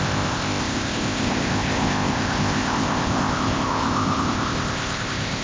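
Fountain water jets splashing down into the basin, a steady rushing hiss that swells slightly about four seconds in.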